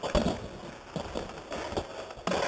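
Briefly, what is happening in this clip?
Basketball being dribbled on hard-packed dirt.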